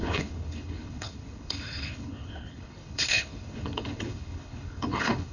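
A metal spoon clinking against a ceramic bowl, with a plastic funnel tapping on plastic bottles, as egg mixture is spooned from the bowl into the bottles. Scattered single clinks and taps, the loudest about three seconds in and again about five seconds in.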